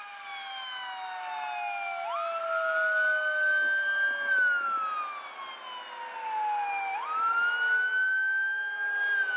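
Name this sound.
fire engine siren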